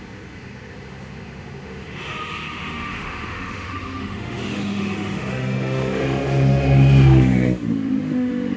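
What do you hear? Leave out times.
Traffic passing on a multilane toll highway: steady tyre and engine noise of cars and buses going by, heard from above the road.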